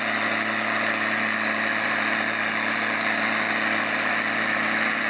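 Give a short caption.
Steiger Panther four-wheel-drive tractor's diesel engine running loud and steady under load, pulling a tillage implement through the field.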